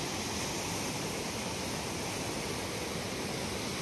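Fast mountain river rushing over boulders in white-water rapids: a steady, unbroken rush of water.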